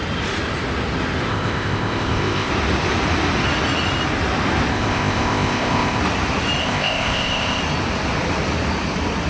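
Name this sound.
electric locomotive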